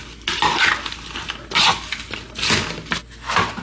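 Oiled, salted Brussels sprouts being tossed and stirred in a bowl, clattering and scraping against its sides in irregular bursts.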